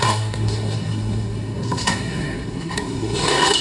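Blunt knife blade dragging through window tint film on glass, a few faint scraping strokes; it cuts like sandpaper because the blade is worn out.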